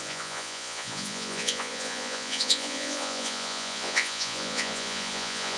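Dough-wrapped date and almond pastries deep-frying in hot oil: a steady sizzle and crackle, with a few sharp pops as more pieces are dropped into the oil.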